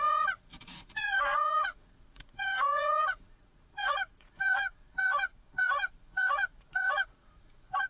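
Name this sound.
goose call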